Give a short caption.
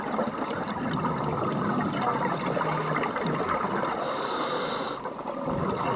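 Scuba regulator breathing underwater: a gurgling, crackling rush of exhaled bubbles.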